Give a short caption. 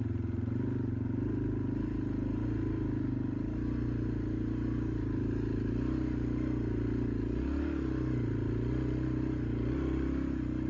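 Motorcycle engine running at low trail speed.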